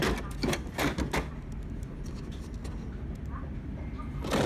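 Plastic clicks and knocks from an HP Laser MFP printer's covers and toner cartridge being handled: a few sharp clicks in the first second and a half, then a louder clatter near the end.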